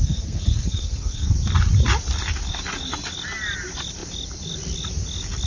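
Cricket chirping steadily at about three high chirps a second, over low rumbling noise. A few clicks come about one and a half seconds in, and a brief high squeak near three and a half seconds in.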